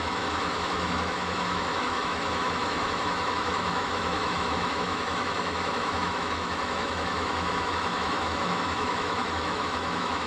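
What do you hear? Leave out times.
Milling machine running with an end mill cutting a circular recess into the face of a metal flywheel blank: a steady machining whir with a held mid-pitched tone over a low hum.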